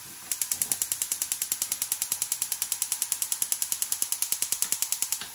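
Gas hob's spark igniter clicking rapidly, about ten clicks a second for about five seconds, as a burner is lit. A pan knocks down onto the hob at the very start.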